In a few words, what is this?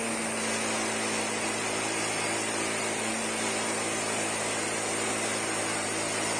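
mist blower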